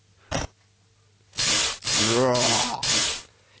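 A sharp click of the laboratory switch being flipped about half a second in. About a second later comes a hissing buzz with a wavering pitch, broken twice, for about two seconds.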